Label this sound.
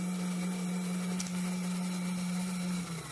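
lathe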